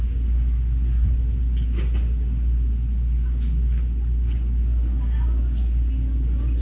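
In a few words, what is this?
rumble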